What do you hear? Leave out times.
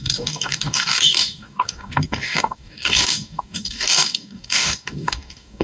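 Handling noise from a climber on a via ferrata.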